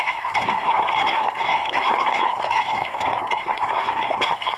Općina Zadar, Croatia - Hydrophone Recording In Zadar, Croatia
Hydrophone recording from the full speed boat
Hrvatska, 7 June 2020